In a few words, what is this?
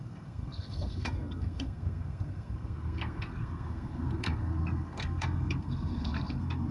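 wrench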